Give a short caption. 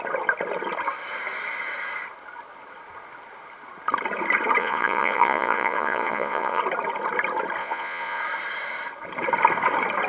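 Scuba diver breathing through a regulator underwater.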